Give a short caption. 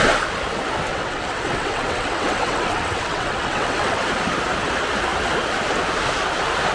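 Seashore ambience.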